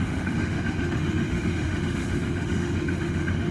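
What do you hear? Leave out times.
Two-wheel walking tractor's single-cylinder diesel engine idling steadily while standing with its loaded trailer.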